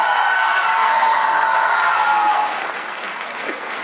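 Studio audience applauding, with a steady held tone beneath the clapping that fades out a little under three seconds in; the applause then carries on more quietly.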